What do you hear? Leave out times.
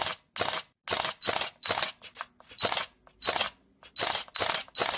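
Camera shutter clicks, about a dozen sharp snaps fired in an irregular series, some in quick pairs, the sound of a single-lens reflex camera taking shots.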